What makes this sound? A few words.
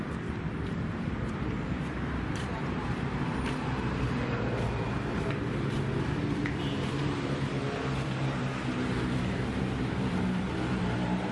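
traffic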